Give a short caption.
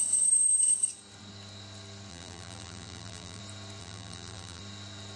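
Steel blade of a Buck folding knife ground against the turning wet stone of a Tormek T7 sharpener.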